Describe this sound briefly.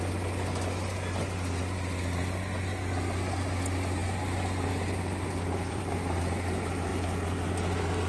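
Heavy diesel engine of earth-moving machinery running steadily with a deep, even hum.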